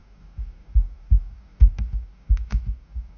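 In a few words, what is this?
handling noise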